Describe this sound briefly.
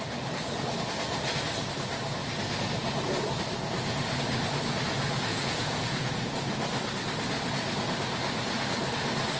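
LHB passenger coach running fast over the rails, a steady loud rush of wheel and track noise with clickety-clack, heard from an open coach door. A flat spot on a wheel adds a repeated knock on each turn of the wheel.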